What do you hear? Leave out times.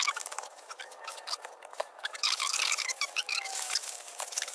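Dry leaf litter crackling and rustling in irregular bursts of clicks as a deer carcass is cut open with a knife and handled and shifted on the forest floor during field dressing.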